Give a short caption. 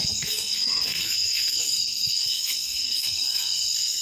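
A chorus of night insects, a steady high trilling, with a few brief soft knocks now and then.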